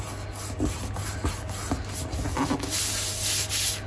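Hands folding and rubbing kraft paper against a cutting mat: quiet paper rustling and rubbing with small ticks, and a longer, louder rubbing swish about three seconds in.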